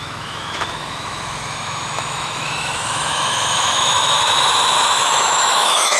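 Vintage Marui Samurai electric RC car whining at speed as it approaches, getting steadily louder for about six seconds, then changing pitch as it passes close by.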